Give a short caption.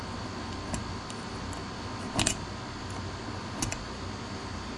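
Four light clicks and taps of metal hand tools being handled on the workbench.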